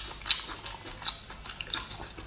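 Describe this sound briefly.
Close-miked chewing of braised abalone: irregular wet clicks and smacks from the mouth.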